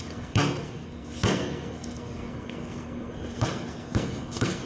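Basketball dribbled on a concrete court: two bounces about a second apart, then after a pause a quicker run of five bounces, roughly two a second.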